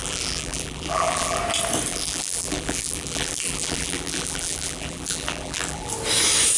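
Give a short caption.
Close-up eating sounds: wet chewing and lip smacks while fingers mix rice and mashed bhorta on a steel plate, with scattered small clicks.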